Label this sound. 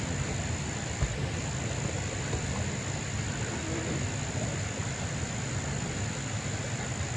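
insects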